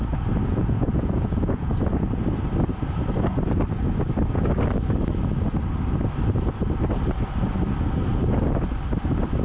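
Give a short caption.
Steady, heavy wind noise rushing over the microphone of a road bike moving at about 55–60 km/h.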